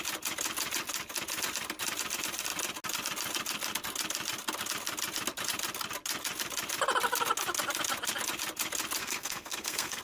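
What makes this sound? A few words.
clicking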